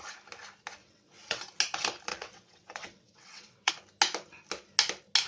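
A spoon stirring thick mashed potatoes in a pot, with irregular clicks and knocks as it strikes the pot's sides, the loudest strikes in the second half. The potatoes are being stirred together with hot milk and butter.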